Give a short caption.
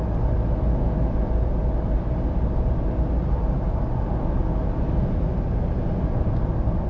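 Cabin noise of a 2023 Chevrolet Colorado ZR2 pickup cruising at about 70 mph: a steady rumble of tyres on the road and the drivetrain, with a faint steady hum over it.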